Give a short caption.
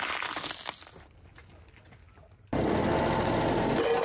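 A car tyre crushing a bundle of painted plant stems.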